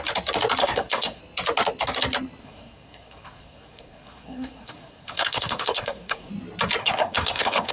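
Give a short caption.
Computer keyboard typing: five quick runs of keystroke clicks with short pauses between them.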